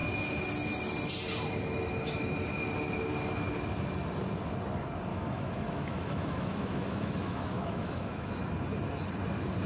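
Rhaetian Railway Stadler Capricorn electric multiple units rolling slowly past close by: a steady rumble of wheels and running gear with a thin, steady high whine. A brief hiss comes about half a second in.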